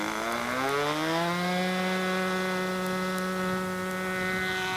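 Large-scale RC Hurricane model's engine opening up for the take-off run: its pitch climbs over the first second or so, then holds steady at high revs.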